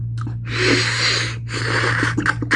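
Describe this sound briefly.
Sucking and slurping at a piece of mutton held to the mouth, drawing out what is inside the bone.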